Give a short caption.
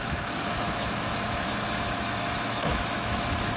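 Front-loader garbage truck's diesel engine idling steadily, with a few sharp knocks as yard waste is thrown into its front carry can.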